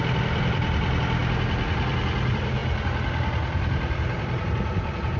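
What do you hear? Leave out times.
A sailboat's auxiliary engine running steadily while motoring, a continuous low hum.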